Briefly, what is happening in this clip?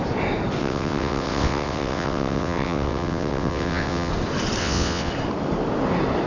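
Steady wind rumbling on the microphone over surf breaking and washing up the beach, with brief hissy swells as waves break.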